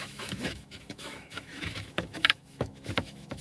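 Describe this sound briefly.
Plywood bed-platform panels being slid, bumped and pressed into place, giving a string of wooden knocks and scrapes. A steady low hum runs underneath.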